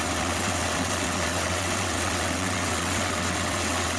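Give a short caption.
Motor-driven circular sawmill: the drive motor runs steadily.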